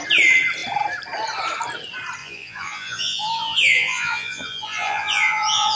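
Birds calling: a repeated sharp call that sweeps steeply down in pitch and levels off, about every second and a half, among other short chirps.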